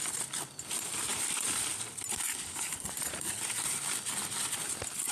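Dry leaf litter and soil rustling and crackling as the forest floor is searched and raked through, with scattered sharp clicks throughout.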